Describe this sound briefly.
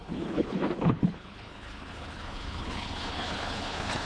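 Small Hyundai truck's engine idling steadily.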